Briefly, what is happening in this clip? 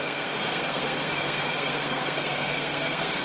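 CNC polishing machine at work, its spinning buffing wheels pressed against metal parts: a steady motor hum under a loud hiss of wheel on metal. The sound changes abruptly a few times.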